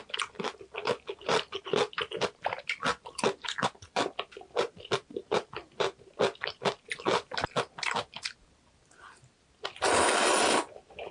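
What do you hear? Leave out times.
Close-miked crunching and chewing of cucumber kimchi.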